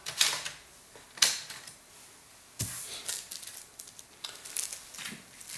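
Scattered clicks and knocks of a CD being ejected from a laptop's disc drive tray and handled. The sharpest knock comes about one and a half seconds in, and another with a dull thud just before the three-second mark.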